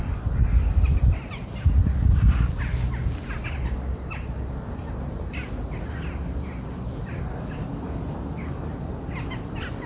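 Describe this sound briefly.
Crows cawing, many short calls scattered throughout.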